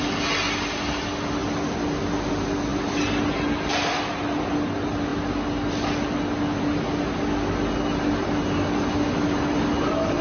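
Steady din of hot-forging plant machinery: a constant hum under a wash of noise, broken by a few sharp metallic clanks about three and a half and five and a half seconds in.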